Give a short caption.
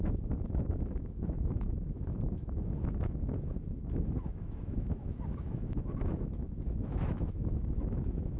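Horse's hooves clip-clopping on a wet stony track, heard as a string of small knocks over a steady low rumble of wind on the microphone.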